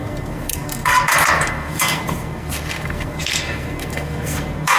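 Scattered light metallic clicks and knocks from steel framing and tools being handled, then a louder metal clatter starting near the end.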